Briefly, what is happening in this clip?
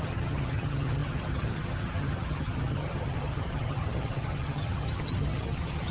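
Shallow river water flowing steadily over a stony riffle, with a low rumble underneath. A few short, high bird chirps come through now and then.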